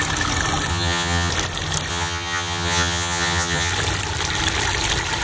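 Steady gush of water pouring from a solar pool heater's feed line into the pool, pushed by a small pool pump. This is the pump's cycle flushing warm water out of the solar panels.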